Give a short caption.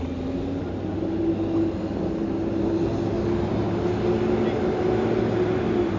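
Yamaha outboard motor on a deck boat running at low speed.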